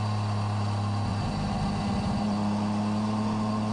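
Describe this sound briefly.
Yamaha MT-09 Tracer's three-cylinder engine running through an Akrapovič titanium exhaust while riding.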